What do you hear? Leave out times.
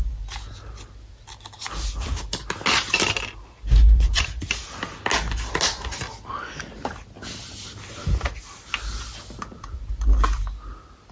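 Plastic DVD and CD cases handled and laid on a fabric bedspread: scattered sharp clicks and taps of the cases, rustling, and several low bumps.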